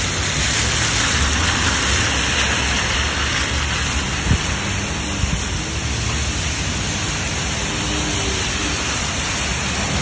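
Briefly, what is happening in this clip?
Steady rain with traffic on a wet city street: an even hiss of rain and tyres on wet pavement over a low, uneven rumble.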